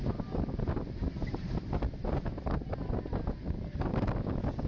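Wind buffeting the microphone: a loud, rough rushing with constant gusty thumps.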